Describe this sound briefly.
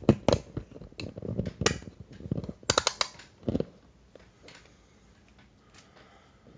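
Handling noise from the recording camera being moved and set back in place: scattered clicks, knocks and rustles.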